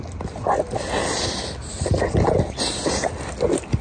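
A Rottweiler chewing and gnawing on a raw meaty bone, with irregular wet crunches and the dog's breathing between them.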